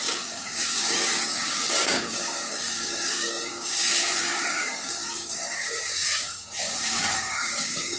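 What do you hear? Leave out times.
Thin plastic bag crinkling and rustling as a person breathes in and out of it with the bag held over nose and mouth. The sound swells and fades unevenly.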